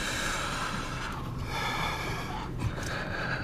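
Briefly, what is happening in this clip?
Car running, heard from inside the cabin while it rolls slowly forward: a steady low engine hum under a hissing rush.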